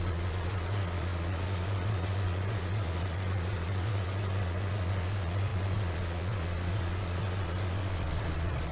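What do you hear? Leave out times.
Ursus tractor's diesel engine running steadily under load while it tows a trailer that is spreading lime.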